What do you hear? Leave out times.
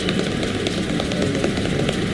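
Fingertips rubbing and scratching through hair and scalp during a head massage: a continuous fine crackling rustle over a low steady hum.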